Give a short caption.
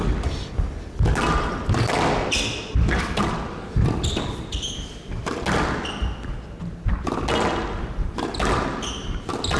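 Squash rally in play: the rubber ball is struck by rackets and smacks off the front wall and glass side walls in a quick, irregular run of sharp knocks. Short squeaks from players' shoes on the wooden court floor come between the knocks.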